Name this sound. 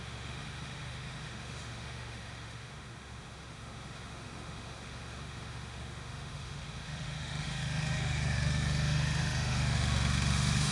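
ATV engine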